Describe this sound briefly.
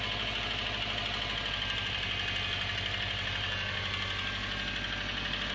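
Turbocharged Subaru EJ20 flat-four engine running with a steady, fast rhythmic knock, which the owner puts down to worn bearing shells.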